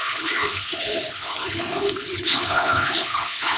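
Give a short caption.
Rice-flour batter sizzling on a hot griddle pan as it is poured on and patted out by hand.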